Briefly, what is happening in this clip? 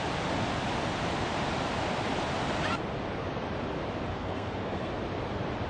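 Roar of Niagara Falls: a dense, steady rush of falling water.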